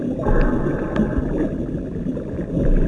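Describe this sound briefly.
Muffled underwater water noise picked up by a submerged camera: a dense low rumble and sloshing that swells and fades, with faint ticks.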